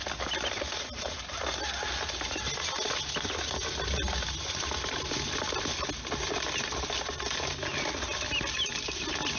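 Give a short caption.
A crowd of ducklings scrabbling and pecking in a metal bowl: a dense, constant patter of small taps and scratches from bills and feet on the metal, with a few faint peeps.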